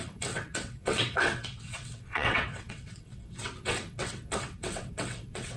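A tarot deck being shuffled by hand: a run of soft card clicks, about three a second, with one louder snap about two and a half seconds in.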